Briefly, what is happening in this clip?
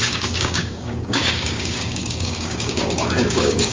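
Hand trigger spray bottle squirted rapidly onto a fabric armrest.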